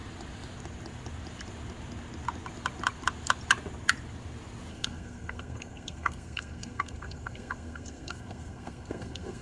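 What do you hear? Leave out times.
Automatic transmission fluid being poured from a plastic quart bottle into a funnel.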